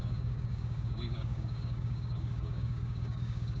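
Steady low rumble of a vehicle engine idling.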